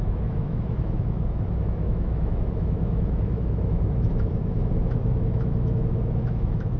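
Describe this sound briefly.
Scania P410 truck running at road speed, heard from inside the cab: a steady low engine and road rumble.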